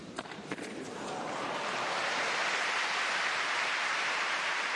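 A couple of sharp tennis ball strikes, then the arena crowd breaks into applause after the point, swelling about a second in to a loud steady clapping that cuts off abruptly at the end.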